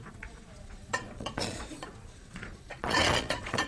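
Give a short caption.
Pool balls clacking against one another as they are taken from the pockets and gathered into the triangle rack for a straight-pool re-rack: sharp, irregular clicks in short clusters.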